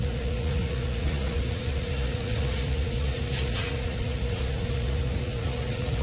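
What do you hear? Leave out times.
Steady low hum with an even hiss underneath, the background noise of a running appliance in a small room, with a few faint clicks from eating noodles with chopsticks.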